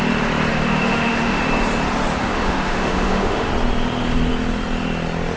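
Street traffic on the road alongside: cars running past, a continuous engine and tyre hum that swells unevenly from about halfway through.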